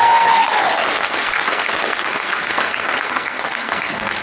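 Audience applauding, loudest at the start and gradually thinning out. A single long high note sounds over the clapping in the first second.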